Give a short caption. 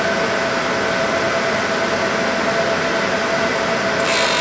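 Laser engraver running with a steady hum carrying two constant tones.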